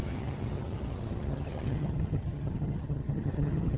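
Surf washing in the shallows with wind rumbling on the microphone; the rumble grows louder about two seconds in.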